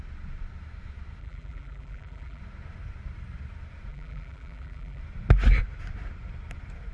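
Yamaha Super Tenere's parallel-twin engine running at idle as the motorcycle rolls slowly. A loud clatter comes about five seconds in, followed by a few sharp clicks near the end.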